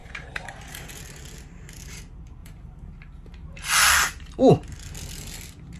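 Toy fire truck's pull-back motor being wound: light gear clicking as it is rolled back on the mat. About three and a half seconds in comes a short, loud whirr as it is pushed off, followed by a brief falling tone.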